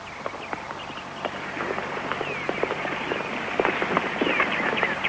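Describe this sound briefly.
Dense, irregular patter of sharp cracks and pops.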